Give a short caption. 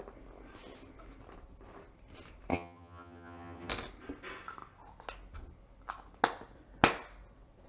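Small plastic parts being handled on a tabletop: a film leader retriever, a 35 mm film cartridge and a plastic film canister from a disassembled disposable camera. There are several sharp clicks and knocks with soft rustling between them.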